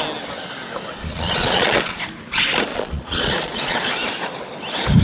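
Solid-axle R/C monster truck driving on loose dirt, its tires scraping and throwing dirt in several short bursts, with a low rumble near the end.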